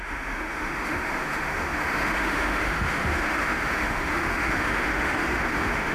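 Steady traffic noise from a car driving slowly just ahead, mixed with the even rush of air on a moving bicycle's camera microphone.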